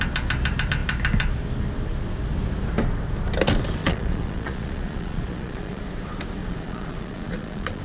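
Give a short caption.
Petrol running from a pump nozzle into a motorcycle's fuel tank, over a steady low rumble.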